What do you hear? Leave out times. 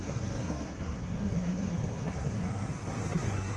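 Audi A8 electric seat and footrest motors humming steadily while the button is held.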